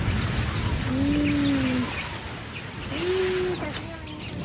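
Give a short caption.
Outdoor ambience with a low wind-like rumble.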